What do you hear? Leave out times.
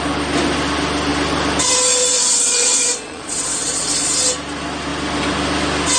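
Tractor-driven buzz saw, a large circular blade run off a Kubota B7100, running steadily and cutting through sawmill slabs several times.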